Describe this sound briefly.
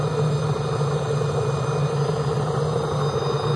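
Rotary scrap-iron melting furnace firing: the burner flame and its blower make a steady rushing noise over a constant low hum.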